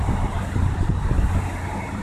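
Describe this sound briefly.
Wind buffeting the microphone in irregular gusts, over a low, steady rumble.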